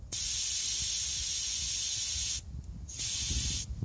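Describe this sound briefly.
Air hissing out of a car tire's valve stem as a thin rod holds the valve core down, deflating the tire. The steady hiss cuts out briefly about a dozen times when the rod is eased off, with a low rumble underneath.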